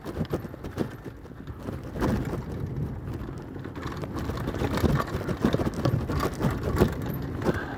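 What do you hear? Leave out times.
Enduro mountain bike riding fast down a rough dirt and rock trail: a continuous rumble of tyres on the ground with frequent knocks and rattles as the bike takes the bumps.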